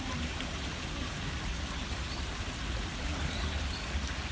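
Steady rush of running water, an even noise with no breaks, over a low rumble.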